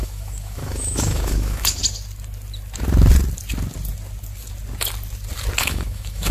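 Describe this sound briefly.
Tits at a bird feeder: scattered sharp taps and clicks.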